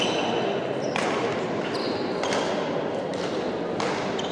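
Badminton rally in a large, echoing hall: sharp racket hits on the shuttlecock about once a second, with short shoe squeaks on the court floor after several of them.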